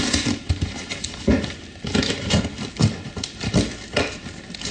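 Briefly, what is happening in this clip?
A taped cardboard box being handled and opened: packing tape tearing and peeling, cardboard flaps rustling and scraping, with scattered knocks and taps as the box is turned over.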